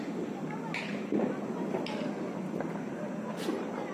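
Background voices and steady outdoor noise, with a few faint sharp pops or clicks.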